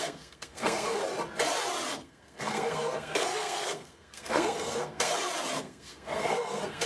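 Hand plane taking long strokes along an old wooden board, a series of rasping shaving strokes about one every second and a half.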